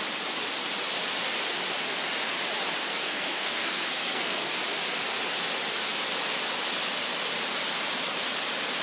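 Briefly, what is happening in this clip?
A waterfall rushing: falling water cascading over rocks, giving a steady hiss.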